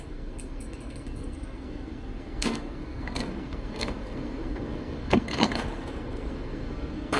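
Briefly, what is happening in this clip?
Scattered metallic clicks and taps of a rifle suppressor being handled and fitted to the muzzle of a bolt-action rifle, over a faint steady background hum.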